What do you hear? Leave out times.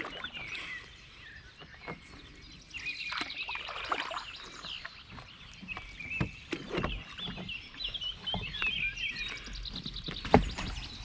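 Songbirds singing continuously, with the splashes and knocks of a kayak paddle.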